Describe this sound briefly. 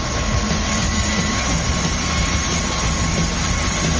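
Bell Boeing V-22 Osprey tiltrotor running on the ramp in helicopter mode, its twin turboshaft engines and proprotors making a loud, steady rumble with a steady high whine over it.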